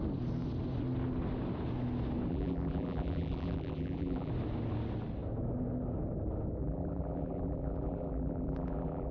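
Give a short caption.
Sea-Doo RXT-X 300 personal watercraft's supercharged Rotax three-cylinder engine under way.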